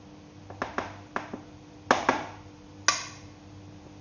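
Several sharp knocks and clacks of a plastic bowl being handled and knocked over a plastic container, uneven and a few per second, the loudest about two and three seconds in, over a faint steady hum.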